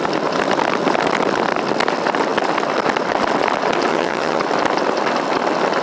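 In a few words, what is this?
bicycle wind noise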